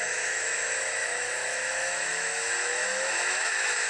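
Twin-turbocharged Ford Mustang GT's 5.0 Coyote V8 on a chassis dyno during a pull: the engine note climbs steadily under full load over a strong hissing rush, and grows louder toward the end.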